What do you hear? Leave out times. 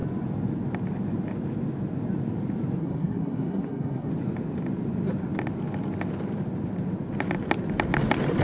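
Cabin noise of a Boeing 777-300ER landing: a steady low rumble.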